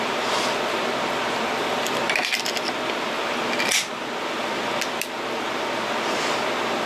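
Small flashlights' push-button tail switches clicking as they are pressed: a quick cluster of clicks, then one sharp click, then two more close together. A steady hiss underlies them.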